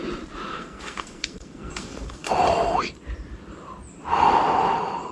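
A person breathing hard: two loud, breathy gasps or exhalations, each under a second, about two and a half and four and a half seconds in, with a few faint clicks before them.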